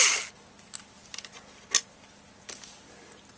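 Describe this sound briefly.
Cordless drill/driver backing screws out of a radio's front panel.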